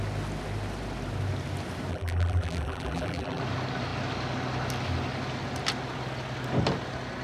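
Small boat's outboard motor running with a steady low hum. A few sharp knocks come in the second half.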